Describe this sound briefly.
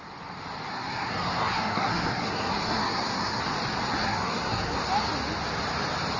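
A few clicks and knocks.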